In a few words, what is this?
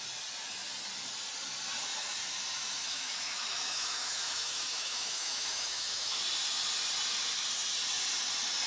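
plasma cutter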